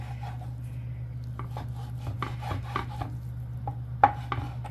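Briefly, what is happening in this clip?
Chef's knife slicing raw bacon on a wooden cutting board: irregular sharp knocks of the blade on the wood, with sawing, rubbing strokes between them. A steady low hum runs underneath.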